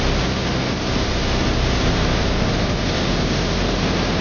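Car driving on a paved road, heard from inside the cabin: steady tyre and engine noise with a deep rumble.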